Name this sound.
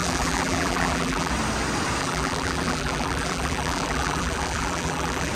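road traffic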